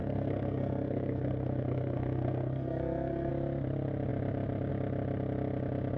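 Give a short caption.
Husqvarna 701 supermoto's single-cylinder engine running at road speed through an Arrow exhaust with the catalyst removed and the dB killer fitted. The engine note holds mostly steady.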